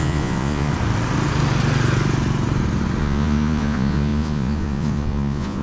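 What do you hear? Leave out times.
Street traffic.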